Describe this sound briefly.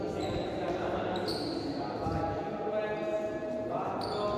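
A basketball bouncing on a gym floor during a game, in a large echoing hall, with players' voices.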